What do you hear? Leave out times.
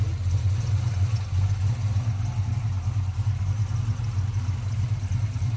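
Pickup truck's LS V8 engine idling steadily.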